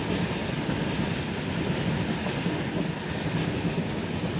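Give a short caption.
A freight train of BCNA covered wagons running past at speed, a steady rolling noise of steel wheels on rail. It fades away as the last wagons clear, with a brief high squeal shortly before the noise dies down.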